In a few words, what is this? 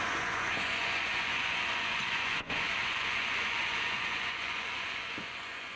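band saw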